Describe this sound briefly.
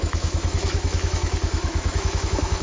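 Motorcycle engine running at low speed over a rough, muddy track.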